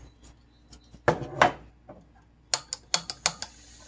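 Two loud knocks, then a quick run of sharp clicks as a gas canister backpacking stove is lit. The burner's steady hiss starts about three seconds in.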